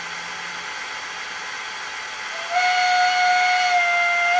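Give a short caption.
Factory sound decoder of a Brawa 40411 PKP Pt31 steam locomotive model playing through its small onboard speaker.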